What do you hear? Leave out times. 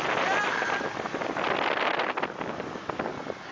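Motor scooters riding past at close range, their small engines heard as a steady noise.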